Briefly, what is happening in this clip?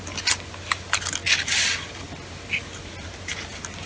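Folded origami paper modules handled on a tabletop: scattered light taps and crisp rustles of paper as they are set down and pushed into place.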